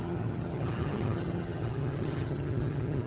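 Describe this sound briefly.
Speedboat engine running low and steady.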